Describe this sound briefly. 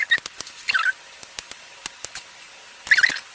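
Small handling sounds of wick tabs on sticky pads being peeled and pressed into scallop shells.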